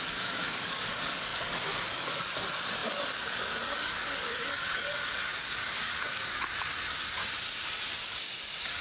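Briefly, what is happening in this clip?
Small minimum-gauge steam locomotive standing with steam hissing steadily from the top of its boiler.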